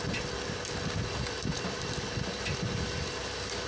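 Boat engine idling: a steady drone with a constant hum, irregular low rumbling, and a few faint clicks.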